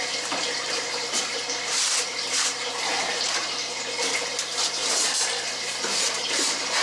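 Dust and lint being cleared out from around a clothes dryer's drive motor and belt tensioner: short bursts of hissing and rustling, several times over a steady hiss.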